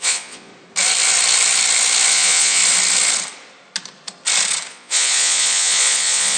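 Cordless power ratchet running in two steady bursts of about two and a half seconds each, spinning out the bolts that hold a soft jaw on a lathe chuck. A few short clicks come before and between the bursts.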